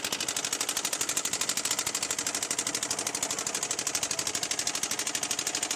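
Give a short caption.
Boat engine running steadily under way, with a fast, even chugging beat.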